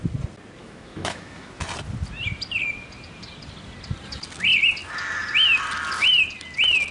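Birds chirping: a few softer calls, then four loud notes each rising and falling in pitch, about one every two-thirds of a second in the second half. Two sharp clicks sound about one and two seconds in.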